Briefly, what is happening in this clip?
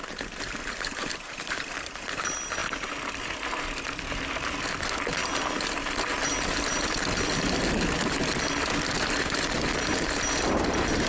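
Mountain bike riding over a dirt and gravel track: tyres crunching and rattling, mixed with wind rushing over the handlebar-mounted microphone.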